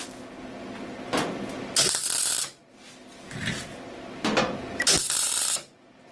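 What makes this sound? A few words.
welder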